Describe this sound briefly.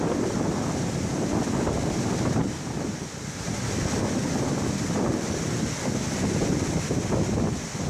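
Wind-driven storm waves breaking on a sandy beach.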